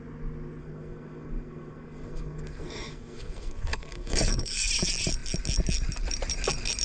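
Steady low hum of a small motor. About four and a half seconds in comes a cast, then a spinning reel is cranked, a high thin whine with rapid ticking.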